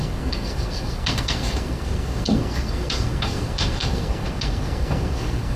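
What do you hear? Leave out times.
Chalk tapping against a chalkboard while writing.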